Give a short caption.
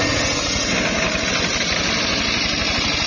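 Homemade circular sawmill running, its engine going steadily while the large saw blade cuts lengthwise through a mahogany log.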